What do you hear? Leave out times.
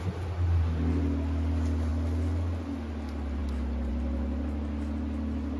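An 80-series Toyota Land Cruiser's straight-six engine running steadily as the truck fords a river, over the constant rush of the water around it.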